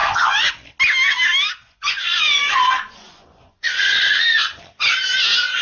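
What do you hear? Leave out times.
Domestic cat caterwauling at a dog: a few short cries.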